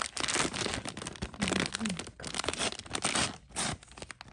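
A small printed plastic packaging bag being torn open and crinkled by hand, in a run of loud, uneven crackling bursts.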